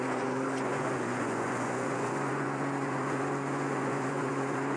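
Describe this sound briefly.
Jet ski engine running at a steady cruising speed, a droning tone, with water and wind rushing past.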